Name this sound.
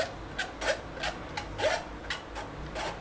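spoon on strainer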